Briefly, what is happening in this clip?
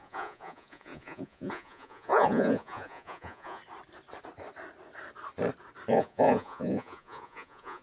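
Two dogs play-fighting, a white dog and a merle Great Dane, panting hard with soft mouthing and scuffling.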